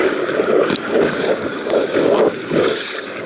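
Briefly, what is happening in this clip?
Underwater recording: muffled rushing and gurgling water around a submerged camera as the swimmer moves, with scattered sharp clicks.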